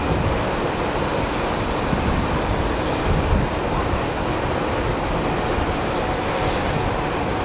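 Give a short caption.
Kantō Railway KiHa 5000-series diesel railcar running away along the track, a steady rumble of engine and wheels with wind buffeting the microphone.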